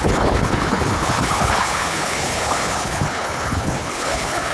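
Wind noise on the microphone and the hiss of skis sliding over snow during a downhill run.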